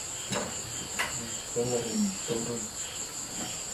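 Insects chirring: a steady, high-pitched trill that runs throughout. Two light clicks come in the first second and a half.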